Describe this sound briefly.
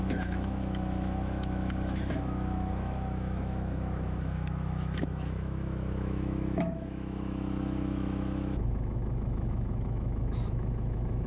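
Tractor-driven firewood processor running steadily.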